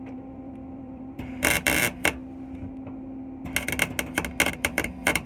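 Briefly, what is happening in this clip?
Wire-feed welder laying weld on steel subframe connector tubing under the car.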